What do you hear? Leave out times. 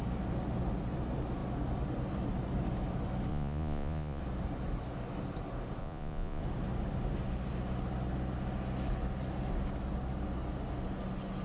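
Steady engine hum with tyre and road noise, heard from inside the cabin of a moving vehicle on a wet road, with a few faint rattles.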